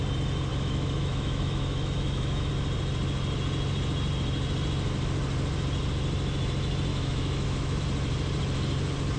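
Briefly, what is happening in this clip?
Helicopter in flight: a steady low drone of rotor and engine, with a faint high whine over it.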